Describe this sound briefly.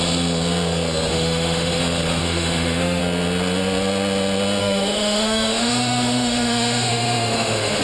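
Small two-stroke pocketbike engine, heard from on the bike, revving up and dropping back again and again.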